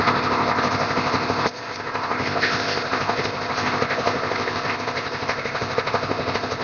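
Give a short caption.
A small handheld electric tool running steadily as it carves polystyrene foam.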